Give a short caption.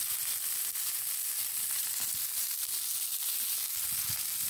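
Sausages sizzling on a hotplate over a wood fire, a steady frying hiss, with a few light clicks of metal tongs as they are turned.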